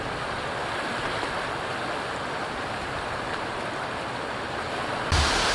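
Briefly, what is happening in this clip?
Steady rush of river water running over rocks.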